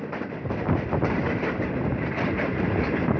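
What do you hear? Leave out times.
Passenger train running along the track, heard from an open coach doorway: the wheels clatter over the rail joints under a steady rolling rumble.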